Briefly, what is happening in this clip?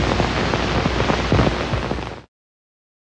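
Steady hiss and crackle of a worn vintage soundtrack.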